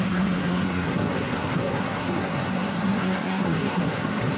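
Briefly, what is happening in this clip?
Speedboat engine running steadily at speed.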